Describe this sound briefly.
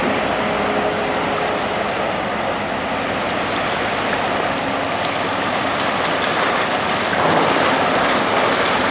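Harbour tug working alongside a container ship: a steady rushing of churned water from its propeller wash, with a low engine hum underneath.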